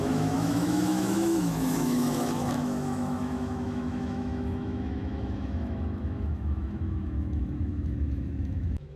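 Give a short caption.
Drag-race car engines running loud at the starting line.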